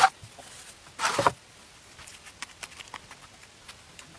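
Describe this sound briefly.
Knocks and clatter from handling an electric dip-style crepe maker on the table. The sounds come in three short spells.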